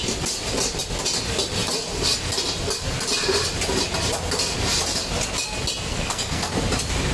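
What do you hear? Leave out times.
Mutton karahi sizzling in a black iron wok over a gas burner, with a long steel ladle scraping and clattering against the wok as the meat is stirred. The burner's flame adds a steady low rumble.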